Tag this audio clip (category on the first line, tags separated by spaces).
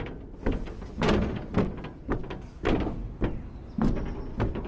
Sound effects > Human sounds and actions
Early-morning Occitanie Albi Tarn NT5 FR-AV2 France Single-mic-mono walking metal Saturday Wind-cover walk handheld 2025 Outdoor Early 81000 footsteps urbain hand-held Rode WS8 Tascam Mono morning City